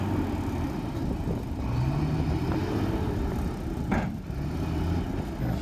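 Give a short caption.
Heavy diesel engine of an earthmoving machine working under load, its pitch rising and falling as the throttle changes.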